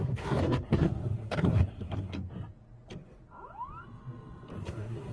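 Video cassette player mechanism: a quick run of clicks and clunks as the tape loads, then a rising whirr about three and a half seconds in as playback starts.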